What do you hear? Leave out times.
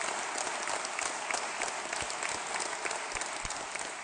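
Audience applauding.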